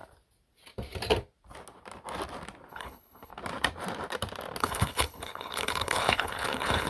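Clear plastic packaging on a plastic tray being crinkled and pried off by hand: irregular crackles and clicks, sparse at first and busier from about three and a half seconds in, with one sharper snap near the end.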